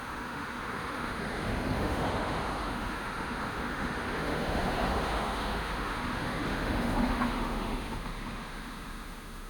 三灣南庄道路2號, Miaoli County - Insects
In the parking lot, Insects, Binaural recordings, Sony PCM D100+ Soundman OKM II